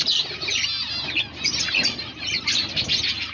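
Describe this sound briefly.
A flock of budgerigars chirping and warbling almost without pause in rapid, overlapping chatter, with a couple of brief lulls. This is typical of budgies in breeding condition.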